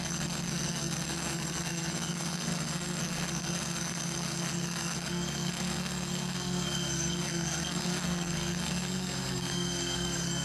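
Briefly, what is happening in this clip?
Multirotor drone's electric motors and propellers running steadily in flight, heard close up from its own onboard camera: a constant buzz with a thin high motor whine above it, its pitch shifting slightly now and then as the motors adjust speed.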